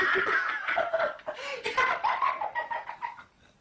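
People laughing loudly in bursts, dying away shortly before the end.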